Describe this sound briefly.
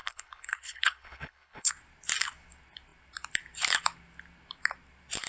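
Sulcata tortoises biting and crunching dry pellet food.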